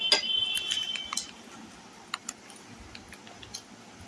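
Light clinks and clicks of a china serving bowl and a plate as shukto is tipped out onto rice, with a high ringing tone for about a second near the start, then scattered soft ticks.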